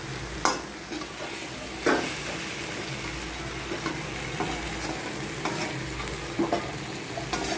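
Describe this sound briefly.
Raw banana slices sizzling in oil in a heavy pan, a steady hiss. Over it come irregular scrapes and clicks of a metal spoon against the pan as the slices are turned gently.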